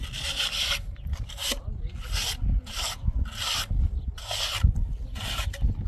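A mason's trowel or float scraping back and forth over cement, in repeated strokes about one a second, with a low rumble beneath.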